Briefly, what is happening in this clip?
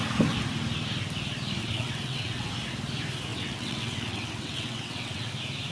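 Outdoor ambience.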